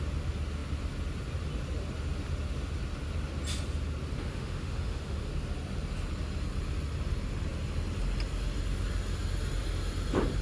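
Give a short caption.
Large bus diesel engines running in a steady low rumble as coaches drive up the ramp onto a ferry.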